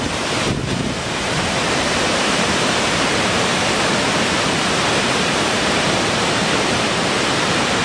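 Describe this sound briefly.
Steady rushing of water.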